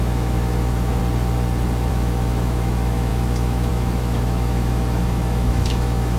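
Steady hiss and low electrical hum from open microphones and the sound system, with one faint click about five and a half seconds in.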